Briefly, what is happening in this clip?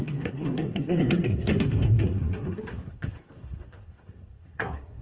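Plastic tow-behind dump cart rolled over rough ground.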